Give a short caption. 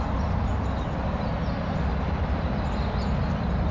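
Outdoor ambience.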